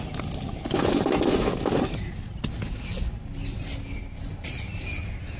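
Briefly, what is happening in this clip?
Burning charcoal embers being scooped with a metal slotted ladle and dropped onto the metal lid of a biryani pot, loading it with coals for dum cooking: scraping and clattering of coals on metal in several bouts.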